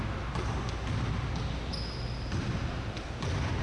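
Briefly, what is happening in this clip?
A basketball bouncing and being dribbled on a hardwood gym floor, with repeated sharp bounces, and sneakers giving short high squeaks on the court now and then, all echoing in a large gym.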